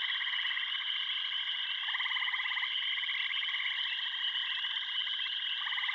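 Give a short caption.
A chorus of frogs calling in a jungle soundscape. A steady high trill runs throughout.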